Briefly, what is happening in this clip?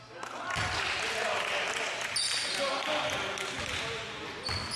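Basketball dribbled on a hardwood gym floor, a run of bounces, with sneakers squeaking and players calling out in a large gym.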